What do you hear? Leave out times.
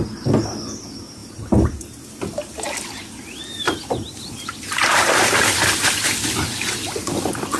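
Water sloshing and splashing in uneven bursts as a hand-held mesh sieve is swept through shallow river water and bank grass, with the wader's legs stirring the water.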